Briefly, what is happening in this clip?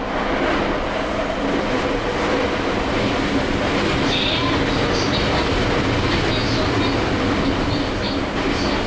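Interior of a JR E217-series motor car gathering speed: the Mitsubishi IGBT inverter and MT68 traction motors give a whine that slowly rises in pitch.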